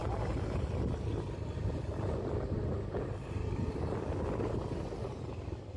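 Low rumble and road noise of a vehicle in motion, heard from on board, fading near the end.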